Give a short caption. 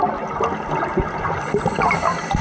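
Scuba breathing through a regulator underwater.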